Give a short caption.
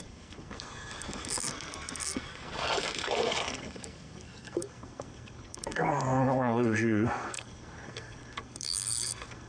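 Scattered knocks, taps and rustles of handling aboard a fishing kayak as a small bass is landed.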